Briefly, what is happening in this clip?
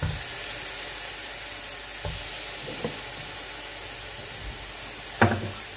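Shrimp sizzling as they sauté in hot oil in a nonstick frying pan: a steady frying hiss.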